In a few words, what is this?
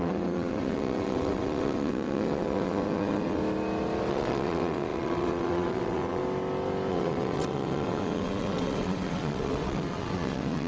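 race car engine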